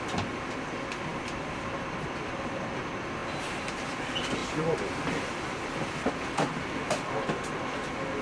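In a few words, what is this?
machinery hum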